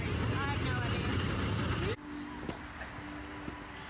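Wind rumbling on a phone microphone outdoors, with faint voices in the background; about two seconds in it cuts off suddenly to a quieter outdoor background with a faint steady hum and distant voices.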